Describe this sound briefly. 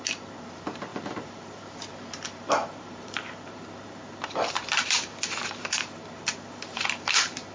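Sharp mechanical clicks and clacks, in irregular clusters, from a Walther P99 P.A.K. 9 mm blank-firing pistol being handled and worked by hand.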